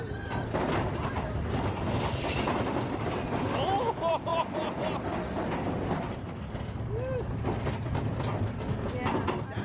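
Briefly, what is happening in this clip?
Big Thunder Mountain Railroad mine-train roller coaster running along its track at speed: a continuous loud rumble and clatter of the cars on the rails, with riders' voices calling out now and then.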